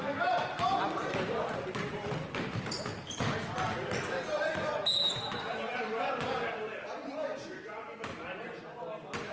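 Basketball being dribbled on a hardwood gym floor, sharp repeated bounces echoing in a large hall, over voices of players and spectators. A brief high note sounds about five seconds in.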